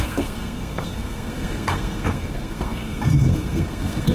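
Ford Crossflow cylinder head being lowered over the studs onto the block: a few light metallic clicks and clinks, then a dull low clunk about three seconds in as the head settles onto the gasket.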